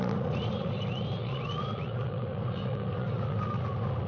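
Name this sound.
fire engine siren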